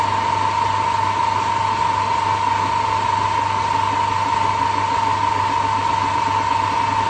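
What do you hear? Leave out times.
Ortur Laser Master laser engraver etching a redwood bowl with its air assist blowing: a steady hum and a constant high whine over a hiss of air, unchanging throughout.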